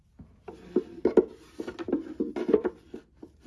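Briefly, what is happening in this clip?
Handling sounds at a pine night stand's cable compartment.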